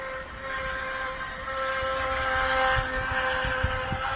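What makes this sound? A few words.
model boat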